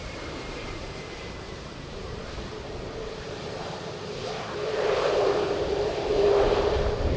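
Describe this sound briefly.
Jet airliner passing close by.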